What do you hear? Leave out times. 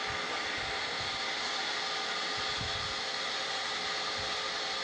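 Steady whirring of an electric motor.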